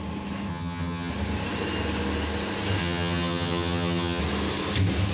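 Water pouring from the filling nozzle of an automatic 20-litre bottle-filling machine into a bottle, a steady rushing over a constant low machine hum. A single short thump comes near the end.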